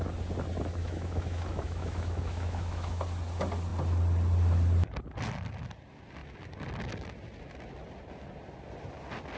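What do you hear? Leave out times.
A small motorboat's engine drones steadily while the boat runs at speed, with wind buffeting the microphone and water rushing past the hull.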